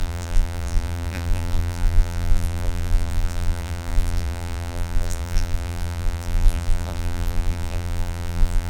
Three Pines Rd., Bear Lake, MI, USA - Tap Water, Gonzaga & the Lake (WLD2015)
Distant motor boats and jetskis heard through the window screen, as Gonzaga, the tuxedo cat, demands the bathtub's faucet be turned on for a drink. Stereo mic (Audio-Technica, AT-822), recorded via Sony MD (MZ-NF810).